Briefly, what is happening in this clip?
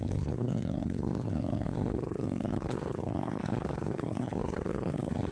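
A car audio system of ten 18-inch Sundown Audio Team NEO subwoofers playing a bass drop at competition level: very loud, steady deep bass.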